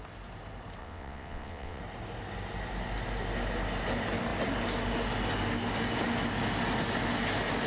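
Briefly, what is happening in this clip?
A British Rail Class 60 diesel locomotive approaches and passes.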